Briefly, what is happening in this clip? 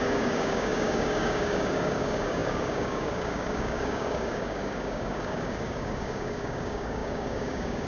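Vespa scooter's single-cylinder engine running under way, mixed with wind and road noise from city traffic.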